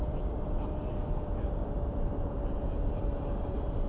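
Electric motor and propeller of a 3D-printed flying wing running at a steady pitch in flight, heard from a camera on board with heavy wind rush over the microphone.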